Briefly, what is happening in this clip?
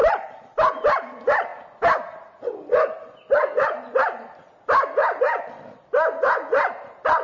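A boar-hunting dog barking rapidly at a wild boar, holding it at bay.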